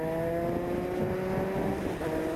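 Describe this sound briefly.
Small motorcycle engine pulling away under throttle. Its pitch climbs.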